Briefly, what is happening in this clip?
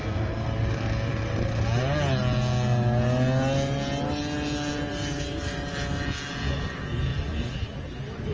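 Vintage two-stroke snowmobile engines launching in a drag race.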